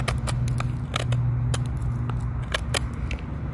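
A folding knife's blade carving a wooden stick to a point, each stroke biting into the wood with a sharp click or snap, in a quick irregular series. A low steady hum runs underneath.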